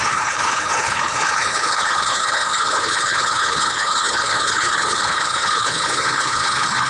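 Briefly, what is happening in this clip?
JCB backhoe loader's diesel engine running steadily as the front bucket is raised with a load of palm fruit bunches.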